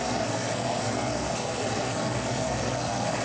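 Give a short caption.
Pressurized kerosene stove (Primus-type 'babour') burner running: a loud, constant, even rush of burning vapour that does not change.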